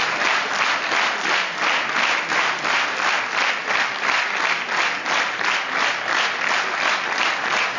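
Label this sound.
audience applause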